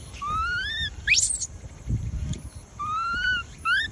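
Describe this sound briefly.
Macaques calling.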